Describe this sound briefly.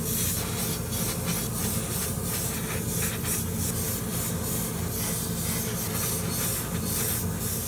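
Gravity-feed airbrush spraying lacquer paint and clear coat onto small plastic model-car parts: a steady hiss of air and paint.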